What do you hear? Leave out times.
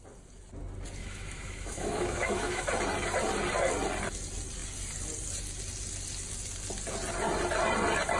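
A steady hum with a couple of sharp knife taps on a plastic cutting board.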